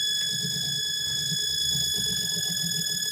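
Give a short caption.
MS-190 electric motor siren winding down after being switched off.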